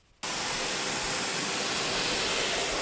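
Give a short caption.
A pressure washer spraying water against the underside of a vehicle hood, rinsing off degreaser.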